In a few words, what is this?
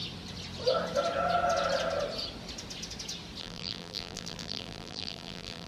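rooster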